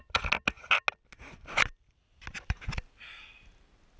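Handling noise from an action camera being gripped and repositioned by hand: fingers rubbing and knocking on it, a quick, irregular run of loud clicks and scrapes, then a short soft hiss about three seconds in.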